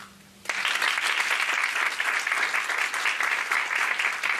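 Audience applauding, a dense patter of many hands clapping that starts about half a second in and cuts off suddenly near the end.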